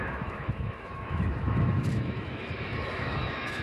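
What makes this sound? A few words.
jet aircraft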